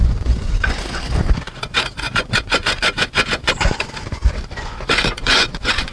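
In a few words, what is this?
drill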